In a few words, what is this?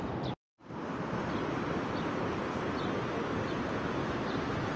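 ambient noise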